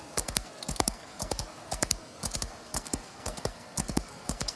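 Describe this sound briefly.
A horse galloping, its hoofbeats falling in an even, repeating rhythm of grouped strikes, over a steady hiss of rain.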